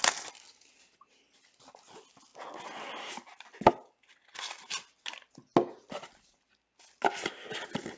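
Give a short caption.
A small cardboard trading card box being handled and opened: scraping and rustling of the cardboard as the lid slides off.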